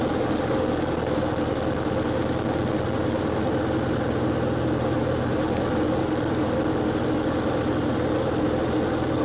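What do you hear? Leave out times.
Diamond DA20 Eclipse's four-cylinder Continental engine and propeller running steadily, loud from inside the cockpit.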